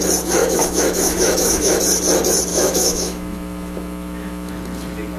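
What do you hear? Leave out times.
Steel chisel blade rubbed back and forth on a sharpening stone, in quick, even scraping strokes.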